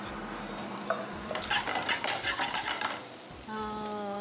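Chopped onion and garlic sizzling as they fry in oil in a nonstick pan, with clicks and scrapes of stirring, most of them in the middle. A steady pitched hum comes in near the end.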